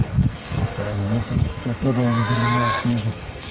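A cow mooing once, a single low call lasting about a second, past the middle. A few dull low knocks come before it.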